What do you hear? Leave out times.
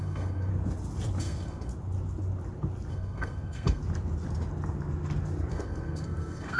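Husky mix puppies.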